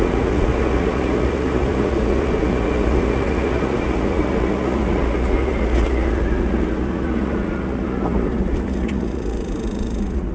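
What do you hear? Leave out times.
2018 Mitsubishi Xpander's 1.5-litre four-cylinder engine, on a Stage 1 ECU tune, pulling steadily at full throttle near 6,000 rpm in top gear.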